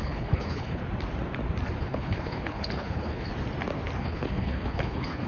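Light, irregular footsteps on a hard floor over a steady low rumble of room and microphone noise.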